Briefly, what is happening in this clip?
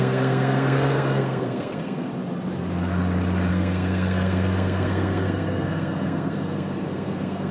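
Nissan Patrol GQ's turbocharged RD28 2.8-litre straight-six diesel running through a 3-inch exhaust with no mufflers, heard from inside the cab while driving.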